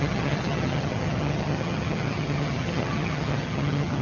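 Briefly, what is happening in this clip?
Steady city street noise of running vehicle engines and traffic, with a low engine hum throughout.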